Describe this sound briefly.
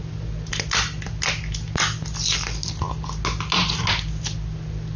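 A plastic slime tub being handled and clear slime peeled out of it: a series of sharp clicks and sticky crackling pops.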